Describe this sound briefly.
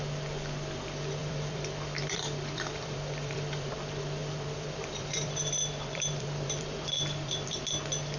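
A domestic cat crunching dry kibble from a small plate, in loud, irregular bites that sound like bones being chewed, with sharp clinks against the plate in clusters.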